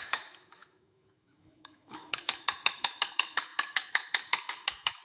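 Egg being beaten in a ceramic bowl, the utensil clicking rapidly against the bowl at about six strokes a second. It stops about half a second in and starts again about one and a half seconds in.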